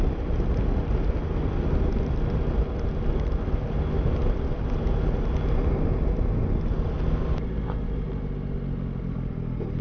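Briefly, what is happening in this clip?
Yamaha Tracer 9 GT's three-cylinder engine running at road speed, heard from a helmet camera with wind and road noise.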